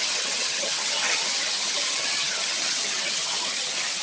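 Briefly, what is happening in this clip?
Steady stream of water pouring from a hose outlet and splashing onto wet leaf litter, driven by a mini 12 V DC submersible pump.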